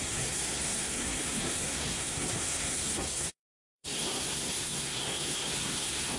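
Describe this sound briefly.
Steam-hauled train of passenger coaches running past: a steady rolling rumble of the wheels on the rails, with steam hiss.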